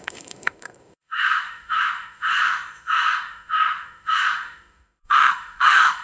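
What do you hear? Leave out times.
A beaver's whining call.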